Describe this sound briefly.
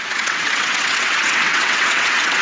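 Audience applauding.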